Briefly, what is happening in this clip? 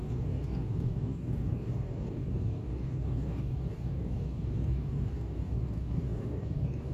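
Steady engine drone and tyre noise heard inside a vehicle's cabin while it cruises at highway speed.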